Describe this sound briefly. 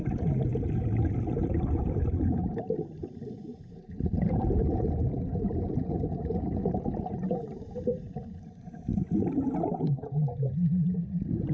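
Scuba diver's regulator and exhaled bubbles heard underwater.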